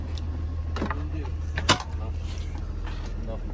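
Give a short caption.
A steady low mechanical hum, like a running vehicle engine, with a few scattered sharp metallic clinks of hand tools.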